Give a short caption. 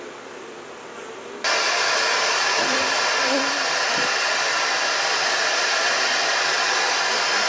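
Honeybees buzzing.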